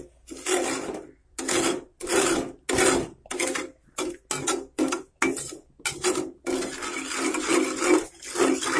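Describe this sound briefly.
A plastic spatula scraping and stirring across the bottom of a non-stick pan in repeated strokes, some quick and some longer. It is working through sugar in water while the sugar is still undissolved, to keep it from sticking.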